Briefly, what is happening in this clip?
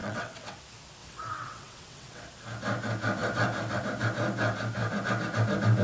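Flush-cut saw trimming a walnut-and-ebony bench dog flush with the benchtop.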